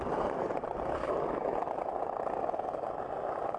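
Skateboard wheels rolling over brick pavers: a steady rough rumble, dense with small clicks.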